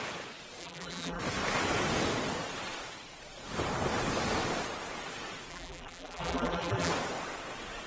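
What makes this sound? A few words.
ocean waves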